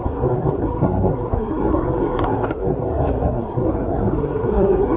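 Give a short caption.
Steady road rumble and wind buffeting picked up by a camera on a road bike's handlebars while riding at speed, with a few sharp knocks and rattles.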